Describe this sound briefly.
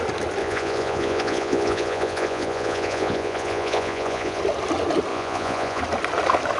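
Small rocky creek babbling and trickling steadily, with a few faint clicks.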